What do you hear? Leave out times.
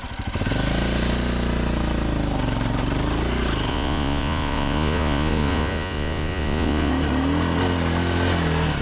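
Minsk X250 dirt bike's single-cylinder engine.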